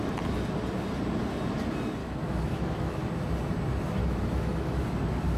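Steady running rumble of a moving Amtrak passenger train, heard from inside the coach, with a brief click about half a second in and a faint steady hum joining about halfway through.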